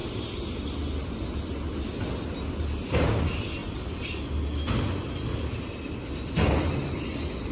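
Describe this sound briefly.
Autorack freight cars rolling past, wheels rumbling and clattering on the rails.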